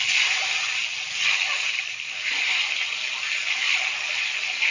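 Hot oil sizzling and crackling steadily in a kadai as whole boiled eggs, rubbed with turmeric and salt, are dropped in and shallow-fried.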